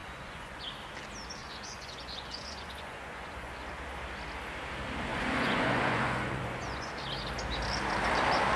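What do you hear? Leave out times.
Outdoor background with short, high bird chirps scattered throughout.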